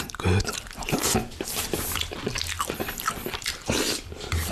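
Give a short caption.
Close-miked open-mouth chewing and lip smacking on baked chicken and couscous, a steady run of irregular short wet clicks and bites.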